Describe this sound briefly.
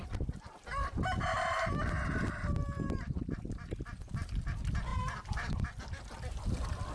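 A flock of domestic ducks quacking and calling, with chickens among them.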